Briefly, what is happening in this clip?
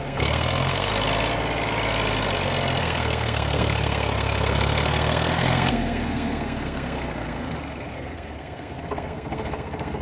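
Eicher 485 tractor's three-cylinder diesel engine working under load as it pulls a fully loaded trolley through rough ground.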